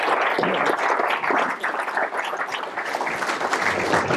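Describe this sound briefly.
A large audience applauding steadily.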